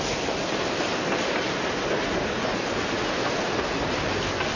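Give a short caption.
Train running noise heard from an open carriage window, with wheels on the rails.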